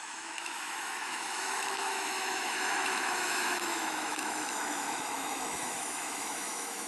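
1999 Bentley Arnage with its 4.4-litre BMW V8 driving past on asphalt: engine hum and tyre noise swell as it approaches, peak about three seconds in, then slowly fade, with a few faint ticks.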